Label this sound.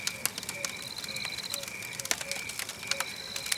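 campfire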